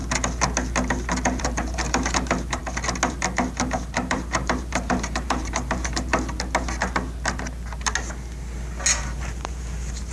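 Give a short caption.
Screws being fitted by hand and turned in with a screwdriver.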